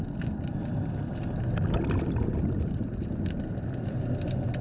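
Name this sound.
underwater bubbles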